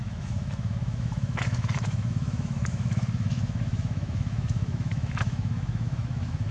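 Low, steady rumble of a running motor, with a few sharp crackles between about one and a half and five and a half seconds in.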